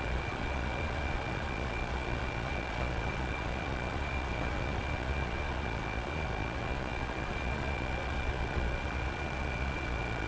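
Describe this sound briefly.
Steady rushing hum inside a Boeing 747 flight deck, with a steady high-pitched whine over it; the level does not change.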